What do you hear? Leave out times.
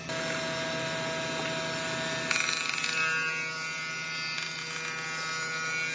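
Spindle moulder (wood shaper) with a roller power feeder running and cutting hardwood boards fed along its fence: a steady machine whine with cutting noise.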